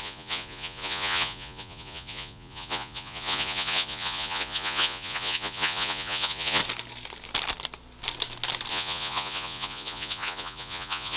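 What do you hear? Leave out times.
Clear plastic bread bags crinkling and rustling as bagels are slipped into them and the bags handled with gloved hands, in bursts with short lulls. A faint steady low hum runs underneath.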